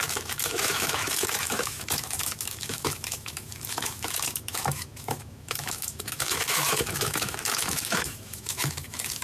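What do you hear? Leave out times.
Topps baseball card pack wrappers being torn open and crinkled, with cards shuffled between the hands, coming in several rustling bursts over softer handling noise.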